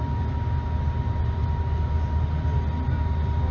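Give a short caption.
Airliner cabin noise while the plane taxis: a steady low rumble from the engines and airflow, with a thin steady whine.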